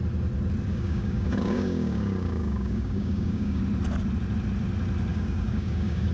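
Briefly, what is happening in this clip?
Quad bike engines running.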